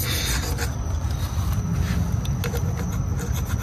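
Thin metal scraper scraping and rubbing old gasket residue off the aluminium mating surface of a Honda Foreman 500 engine's top-end part, in faint, intermittent strokes over a low rumble.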